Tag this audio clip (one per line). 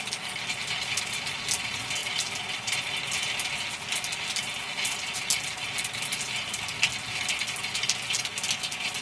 field-recording
lightning
nature
rain
rainstorm
storm
Summer
thunder
thunderstorm
weather